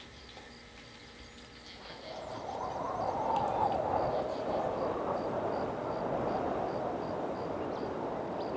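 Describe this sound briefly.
Chicken and sauce sizzling and crackling in a frying pan over a portable gas stove burner.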